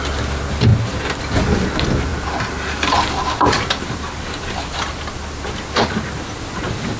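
Handling a heavy sheep-wool blanket and hanging it on a wooden board: soft rustling, with a few sharp knocks and taps, the loudest about a second in, near the middle and about six seconds in.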